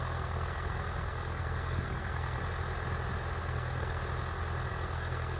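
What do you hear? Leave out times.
Massey Ferguson tractor engine idling steadily.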